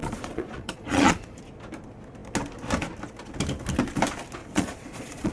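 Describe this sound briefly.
Plastic wrapping crinkling and tearing as a boxed item is unwrapped, with scattered rustles and taps of cardboard packaging.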